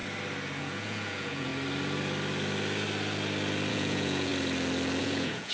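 Pickup truck engine held at high revs for a burnout, with the tyre spinning on wet concrete. The revs drop away suddenly near the end.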